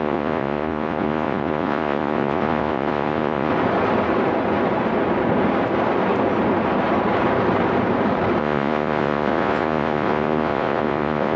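Steady, loud rush of airflow over the microphone of a camera mounted on a hang glider in flight.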